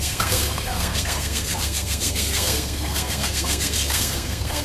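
Raw rice being washed by hand in a stainless steel bowl: the grains are rubbed against each other in quick, rhythmic, faint scrubbing strokes. The pressure is light, to polish off the bran without cracking the grains.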